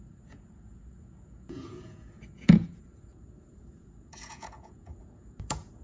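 Small steel parts being handled at a watchmaker's lathe: a sharp metallic click near the middle, a short scraping rustle, and another click near the end, as a pivot-steel rod is set into the lathe collet.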